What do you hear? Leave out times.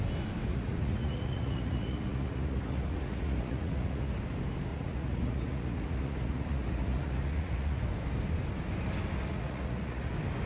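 Busy city road traffic: a steady rumble of passing vehicles.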